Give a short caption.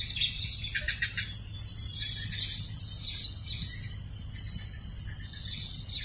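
Open swamp ambience.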